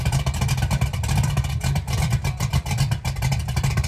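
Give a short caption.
Car exhaust running with a loud, deep, steady rumble out of the muffler tip.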